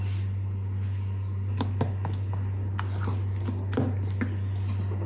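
Spatula stirring thick banana cake batter in a bowl: soft squishing with scattered light taps of the spatula against the bowl, the sharpest about three and a half seconds in, over a steady low hum.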